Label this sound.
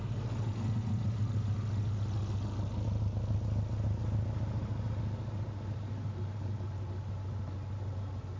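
car engine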